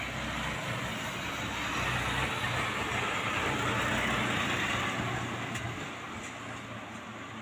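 Steady engine and road noise of a passing motor vehicle, swelling about halfway through and easing off near the end.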